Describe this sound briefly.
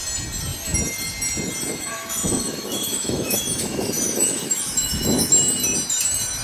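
Many small bells on the stupa spire finials tinkling in the wind, a scatter of high ringing tones, over a low, uneven rumble.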